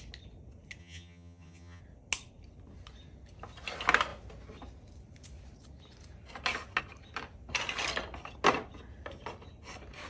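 Plastic Lego bricks clicking and clattering as they are handled and fitted onto a metal wire rail: scattered light clicks, with louder scraping clatters about four and about eight seconds in.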